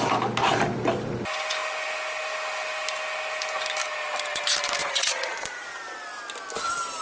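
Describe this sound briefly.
Clicks and taps of a slim metal screwdriver-bit case being handled and slid open, bits shifting in their slots.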